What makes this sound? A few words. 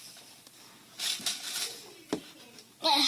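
child voice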